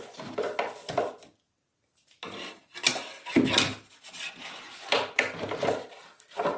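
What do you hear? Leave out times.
A wooden crate being shifted and dragged over a tiled floor, scraping and knocking in about four bouts with short pauses between.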